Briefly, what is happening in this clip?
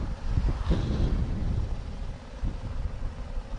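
Wind buffeting the microphone over the low rumble of a Honda Africa Twin motorcycle riding along the road.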